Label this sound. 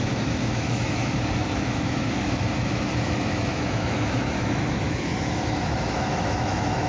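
combine harvester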